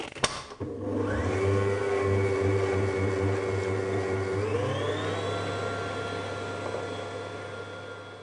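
A few clunks as the stand mixer's head is set down, then its electric motor starts about half a second in and runs steadily, beating creamed butter and icing sugar as an egg is added. Its whine steps up in pitch about four and a half seconds in.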